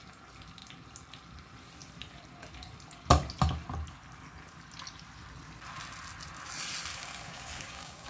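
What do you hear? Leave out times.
Marinated chicken pieces sizzling as they fry in hot butter and oil in a pan, the hiss swelling and easing.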